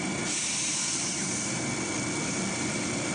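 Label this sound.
lathe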